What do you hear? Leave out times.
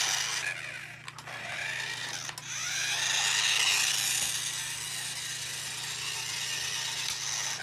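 Toy RC car's small electric motor whirring in short stop-start bursts as it drives.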